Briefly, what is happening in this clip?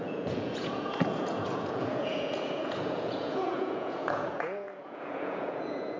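Plastic table tennis ball clicking off the rackets and the table in quick rallies, echoing in a large hall, over a steady background of voices.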